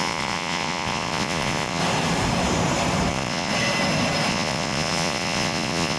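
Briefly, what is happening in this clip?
Jet engines of a taxiing F/A-18 Super Hornet on an aircraft carrier's flight deck: a loud, steady rushing noise with a high whine that slides down in pitch.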